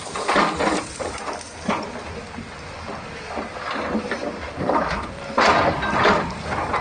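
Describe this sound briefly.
JCB excavator at work: its diesel engine runs steadily under irregular clanks and scrapes as the bucket and arm work the ground.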